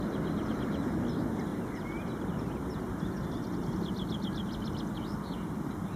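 Steady low outdoor background noise with small birds singing; a fast bird trill of quickly repeated notes, about nine a second, comes about four seconds in.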